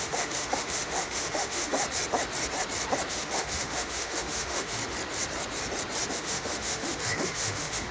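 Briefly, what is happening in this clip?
Hand saw cutting wood with even, rhythmic back-and-forth strokes.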